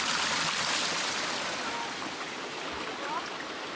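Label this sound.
stream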